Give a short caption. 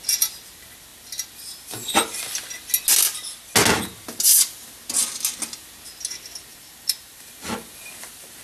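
Scattered metallic clinks, clicks and knocks as a shovelhead cylinder head with its valve springs, keepers and a C-clamp valve spring compressor is handled during valve assembly.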